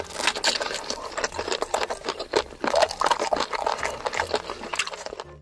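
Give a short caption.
Close-miked ASMR eating of fried chicken: wet chewing and lip-smacking with a dense crackle of small crisp clicks.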